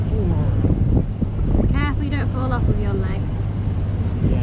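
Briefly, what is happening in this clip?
Hot tub jets running: a steady pump-motor hum under churning, bubbling water close to the microphone.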